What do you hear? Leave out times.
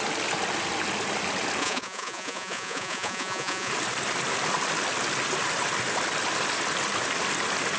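Small stream running over rocks: a steady rush of water.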